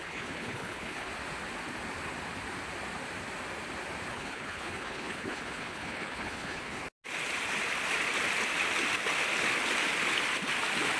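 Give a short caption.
Steady rush of flowing river water.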